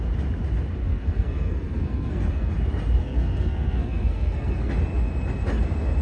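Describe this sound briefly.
New York City subway J train approaching on the elevated steel structure: a steady low rumble that slowly grows louder.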